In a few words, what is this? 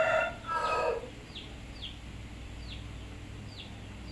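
rooster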